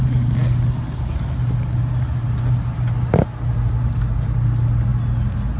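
A single sharp click a little past halfway, as a spark plug wire boot is pushed and snapped onto the plug, over a steady low hum.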